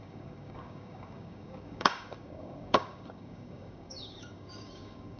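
Hand-held disc-bound planner hole punch snapping shut twice, two sharp clicks about a second apart, as it cuts the edge of a plastic pocket folder. A brief light rustle of the plastic and paper follows near the end.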